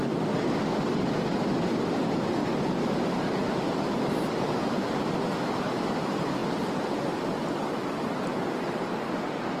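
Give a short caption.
Ocean surf breaking on the beach.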